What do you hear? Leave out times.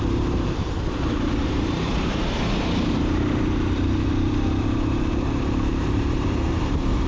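Motorcycle engine running steadily at cruising speed, heard from the rider's seat.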